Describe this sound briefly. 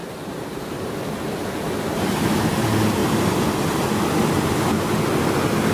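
Small waterfall splashing into a pool.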